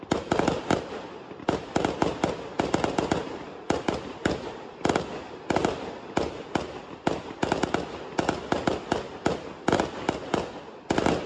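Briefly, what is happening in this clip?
Fireworks display.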